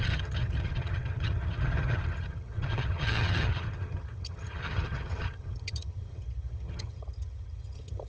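Climbing gear clinking and rattling, carabiners and quickdraws on a lead climber's harness, with scattered sharp metallic clicks. Wind rumbles on the helmet-mounted microphone through the first half and dies down about halfway through.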